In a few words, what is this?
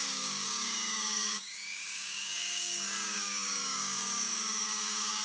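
rotary tool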